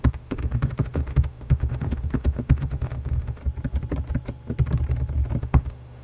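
Typing on a computer keyboard: a dense run of key clicks entering a line of code, stopping shortly before the end. A low steady hum sits underneath.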